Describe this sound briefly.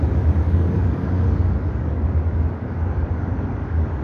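Steady road traffic noise with a low engine rumble.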